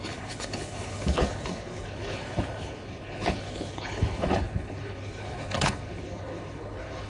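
Clicks and knocks of plastic twist-lock latches being turned and a motorhome's exterior storage-locker flap being opened: several separate clicks, the sharpest about a second in, over a steady low hum.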